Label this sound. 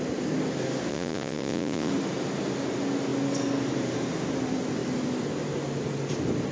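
truck engine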